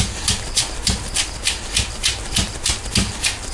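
Stone pestle pounding sliced shallots and lemongrass in a stone mortar: steady, even knocks about three to four a second, each a dull thud with a sharp click on top. Shallots are being crushed into a lemongrass paste for a stir-fry paste.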